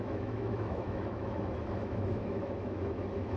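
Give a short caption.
Passenger train running along the line, heard from its rear: a steady rolling rumble of wheels on rail, with scattered light clicks over the track.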